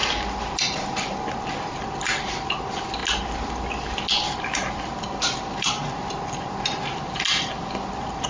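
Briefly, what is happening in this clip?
A person chewing a mouthful of pan-seared beef short rib.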